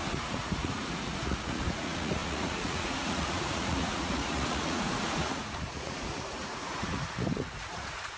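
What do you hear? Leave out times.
Waves breaking in surf, with wind buffeting the microphone.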